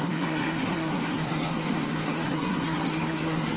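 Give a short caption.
Vehicle engine idling, heard inside the cab.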